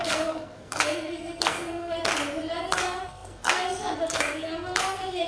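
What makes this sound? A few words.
singing and clapping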